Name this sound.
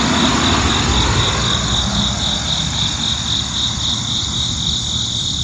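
thunder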